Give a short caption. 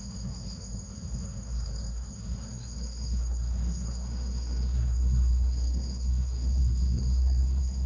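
Chorus of insects trilling.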